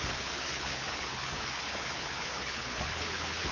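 Small waterfall cascading down stepped rock ledges close by, a steady rushing splash of falling water.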